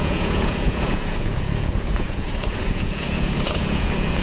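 A motor vehicle's engine running steadily at speed, with strong wind noise on the microphone.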